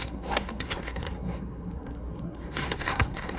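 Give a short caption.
Clear plastic binder pocket and paper bills crinkling and rustling as cash is slid into the pouch, in two spells of crisp handling noise.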